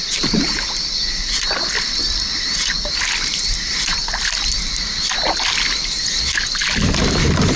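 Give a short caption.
Rebel Pop-R popper being cast and worked across the water surface from a fishing kayak: scattered short pops and clicks.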